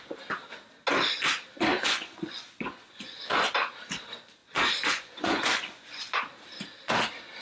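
Burpees on a rubber gym mat: hands and feet slapping down and shoes landing from the jumps, one or two thuds a second at an uneven pace, with hard breathing between them.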